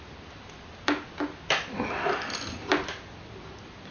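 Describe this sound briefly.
A few sharp, scattered metallic clicks and taps.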